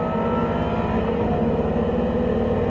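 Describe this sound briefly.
A track car's engine heard from inside the cabin at circuit speed. It eases as the car slows for a corner.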